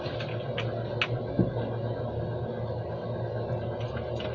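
Small clicks and taps of a screwdriver and hard plastic casing as an angle grinder is being taken apart. There are a handful of them, the clearest about a second in and a few more near the end, over a steady low hum.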